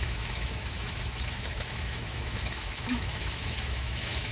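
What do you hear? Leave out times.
Spicy marinated chicken and rice cakes (dakgalbi) sizzling on a cast-iron griddle over a gas burner, a steady frying hiss with scattered light clicks of metal tongs turning the food.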